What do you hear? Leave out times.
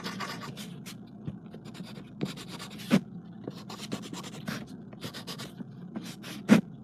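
Pencil rubbing on paper in bursts of quick back-and-forth strokes, as when shading in a drawing, with a few sharper single taps of the pencil.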